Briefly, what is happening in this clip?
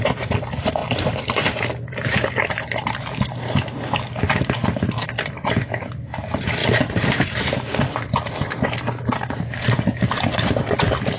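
A dog eating wet slop of chicken, rice and cabbage from a clear plastic tub: a steady run of wet chewing and mouth noises, broken by a few brief pauses.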